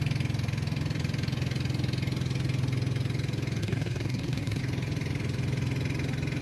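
Boat engine running steadily under way, a low, even drone.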